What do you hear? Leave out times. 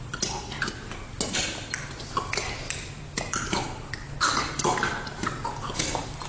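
Six singers making a dense, irregular stream of short mouth clicks, tongue clicks and lip pops, with brief high squeaks and pitch glides among them. These are extended vocal techniques in a contemporary piece for six voices.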